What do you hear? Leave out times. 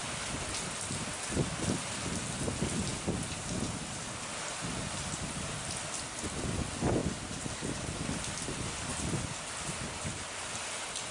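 Steady rain falling, an even dense hiss.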